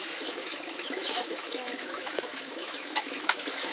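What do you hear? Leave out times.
Scattered light clicks and knocks.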